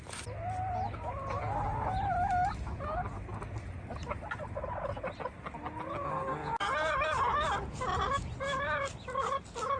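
Chickens clucking in their pen: a drawn-out wavering call about half a second in, then a quick run of short clucks in the second half.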